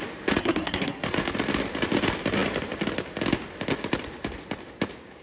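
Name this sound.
firecrackers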